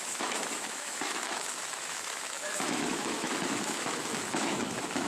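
Heavy rain falling with a steady hiss on the wet road, growing louder and fuller about three seconds in.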